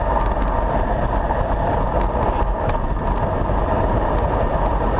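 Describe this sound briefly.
Steady loud wind rush buffeting a handlebar-mounted camera, with tyre hum on tarmac, as a road bike descends a mountain road at speed; a few faint clicks and knocks.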